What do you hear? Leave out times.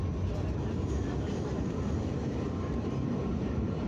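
Steady rumble and rattle of a New York City subway car running along the track, heard from inside the car.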